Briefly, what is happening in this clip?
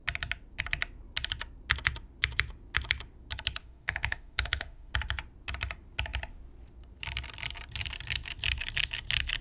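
Keys pressed on plateless Daji Seis Cero mechanical keyboards fitted with lubed Cherry MX Black and Gateron CJ linear switches.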